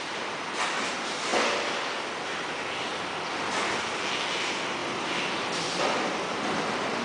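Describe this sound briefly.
Steady, dense hissing noise of a running SBS bitumen membrane production line, with no clear rhythm.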